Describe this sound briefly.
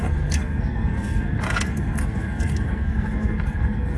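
Steady low rumble and hum of a parked car running, heard inside the cabin, with scattered small clicks and rustles of food being handled and eaten.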